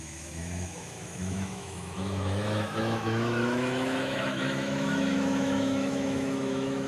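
Mitsubishi Pajero's engine revving hard under load as the 4x4 climbs a steep soft-sand hill. The pitch rises over the first few seconds, then holds high and steady.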